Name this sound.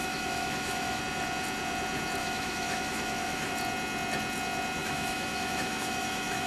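electric train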